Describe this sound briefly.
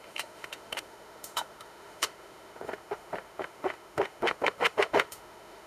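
Clicks and taps of small tuna tins being emptied into a metal billy can.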